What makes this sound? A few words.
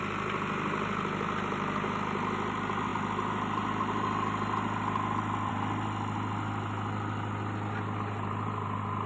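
backhoe engine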